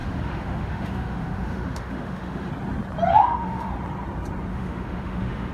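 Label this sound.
police siren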